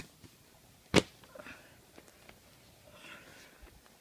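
A few light knocks and rustles of things being handled, with one sharp knock just over a second in and a smaller one near the start.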